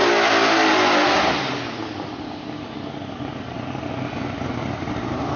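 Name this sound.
car engine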